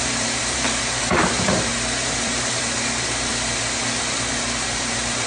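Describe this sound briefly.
Steady hiss with a low hum from an induction cooktop heating a wok of tofu and enoki mushrooms: the cooktop's cooling fan running while the food fries.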